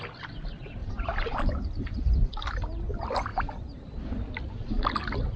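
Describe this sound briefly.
Kayak paddle strokes on calm water.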